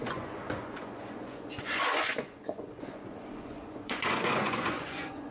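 A metal pan being handled and slid onto an oven's wire rack: a knock at the start, a short rush of noise about one and a half seconds in, then a sharp clank about four seconds in followed by about a second of metal scraping.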